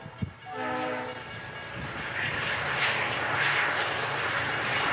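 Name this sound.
freight train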